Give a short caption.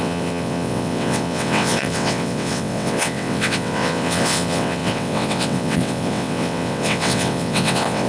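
Scattered sharp clicks and light taps of a small screwdriver working on the plastic ring and barrel of a projector lens assembly, irregular and about a dozen in all.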